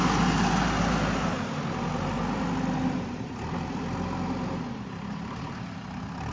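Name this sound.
backhoe loader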